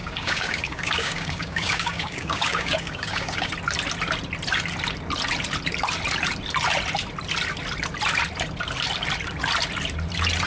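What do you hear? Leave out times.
Washing machine with water splashing and trickling into it.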